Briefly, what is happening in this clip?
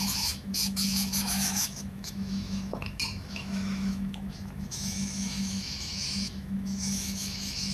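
Coloured pencil and wax crayon rubbing on a colouring-book page in back-and-forth shading strokes, a dry scratchy sound that comes in runs.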